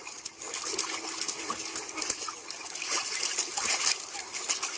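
Water splashing and sloshing in a small plastic wading pool as a vinyl doll is moved through it, in short irregular splashes.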